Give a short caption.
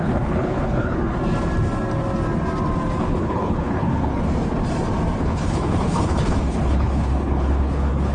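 Cummins ISCe diesel engine and Voith D851.3E automatic gearbox of a Transbus ALX400/Trident double-decker bus, heard from inside the saloon while under way. A whine slowly rises and falls in pitch over a steady drive noise.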